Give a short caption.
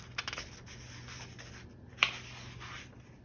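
Paper pages of a paperback photobook being turned by hand: soft rustles and swishes of paper.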